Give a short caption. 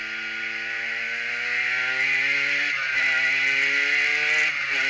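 Kohler-powered prototype race car's engine heard from the open cockpit.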